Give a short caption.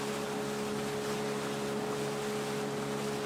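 Small boat's outboard motor running at a steady cruising speed, a constant drone, with water rushing and splashing along the hull as it moves.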